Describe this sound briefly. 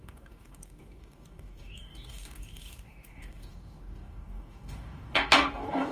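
Small iron parts and a wooden handle set down on a work table.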